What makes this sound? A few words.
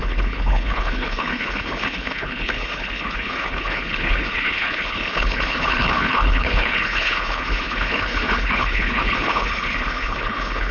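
drift trike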